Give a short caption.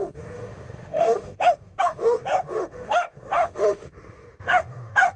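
A small short-haired tan dog barking repeatedly in quick volleys of several barks, with short pauses between the volleys.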